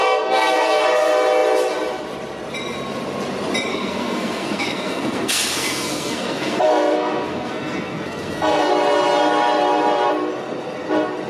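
Amtrak California passenger train passing at street level, its diesel locomotive sounding the horn in four blasts, the second one short, over the steady rumble of the passing cars. There is a brief hiss about five seconds in.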